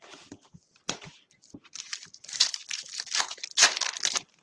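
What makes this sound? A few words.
card pack wrapper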